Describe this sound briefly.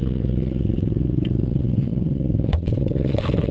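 Steady low rumble of motorcycle engines running in the background.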